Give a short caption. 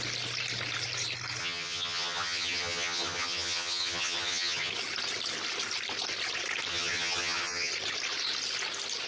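Water trickling steadily into a small garden pond, with short splashes from a common blackbird bathing in it.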